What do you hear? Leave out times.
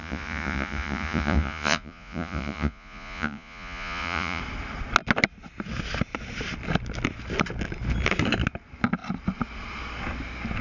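Handling noise on a body-worn camera as the wearer moves.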